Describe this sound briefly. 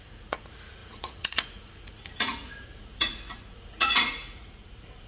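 Scattered sharp metallic clinks and knocks of metal tools and parts being handled in a truck workshop.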